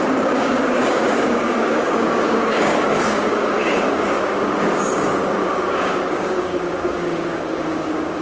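Moscow Metro train running, with a steady rumble and a whine that glides slowly lower in pitch.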